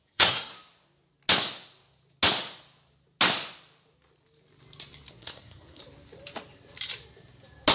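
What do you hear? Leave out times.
Handgun shots fired one at a time in a practical-shooting course of fire, each a sharp crack with a short ringing tail.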